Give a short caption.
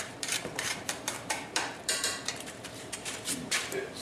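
Metal spatula scraping and clinking against a hand-forged steel frying pan as scrambled eggs are stirred and turned.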